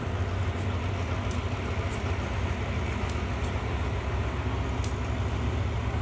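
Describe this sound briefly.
Diesel-electric locomotive (SRT GE no. 4538) pulling a passenger train out of the station, its engine running with a low, steady drone.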